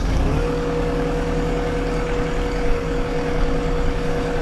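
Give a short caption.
A couple of sharp knocks.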